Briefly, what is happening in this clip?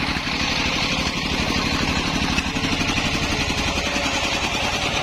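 Engine of a homemade mobile circular saw rig running steadily with a fast even pulse, belt-driving the large circular saw blade.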